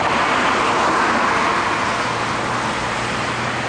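Road traffic going by on the street: a car's tyre and engine noise swelling about half a second in, then easing, with a low steady hum joining in the second half.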